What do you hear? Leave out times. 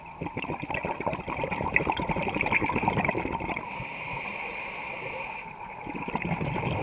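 Scuba breathing heard underwater.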